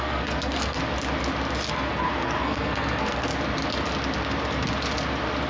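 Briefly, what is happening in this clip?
A person chewing food close to the microphone, with scattered small wet mouth clicks, over a steady low hum and hiss.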